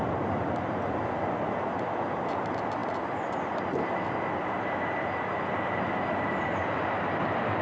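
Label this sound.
jet engine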